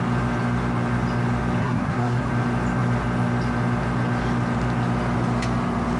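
Steady low mechanical hum, with a faint click about five and a half seconds in.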